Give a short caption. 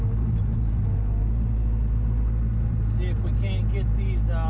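Bobcat E42 mini excavator's diesel engine running steadily under load, heard from inside the operator's cab while the boom and bucket work.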